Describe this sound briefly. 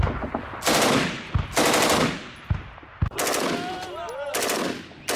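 Gunfire from rifles and a belt-fed machine gun. Spaced single shots open and close the stretch.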